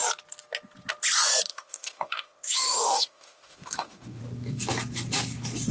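Cordless drill backing screws out of a plywood crate lid in three short whirring bursts, each rising and falling in pitch, with small clicks between. After that the loose plywood lid is rubbed and shifted by hand, building to a knock as it is lifted.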